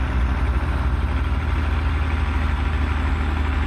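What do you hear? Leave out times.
Diesel engines of Volvo BM tractors running steadily under load as they pull ploughs through the soil, several tractors close by.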